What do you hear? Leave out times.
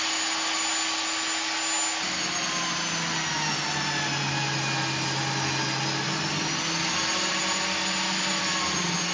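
Biscuit jointer switched on and running noisily with a high whine. It is plunged into the timber and drawn along to cut a wide slot, its pitch dipping and wavering under load.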